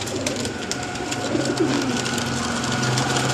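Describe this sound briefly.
A flock of domestic pigeons cooing.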